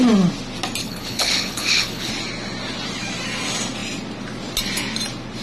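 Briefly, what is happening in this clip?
Small metal pedicure tools, a nail nipper and a pointed probe, clicking and clinking against the toenail.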